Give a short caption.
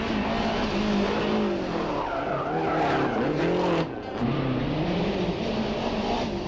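Group A Lancia Delta rally cars' turbocharged two-litre four-cylinder engines revving hard, the pitch climbing and dropping repeatedly through gear changes and lifts, with tyres skidding on loose gravel. The sound breaks off abruptly several times as one car's run gives way to another's.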